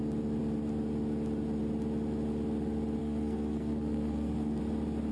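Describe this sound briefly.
Single-engine light aircraft's piston engine and propeller running steadily in flight, one even drone.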